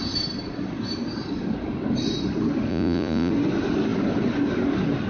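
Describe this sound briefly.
Freight train of tank cars rolling past with a steady low rumble.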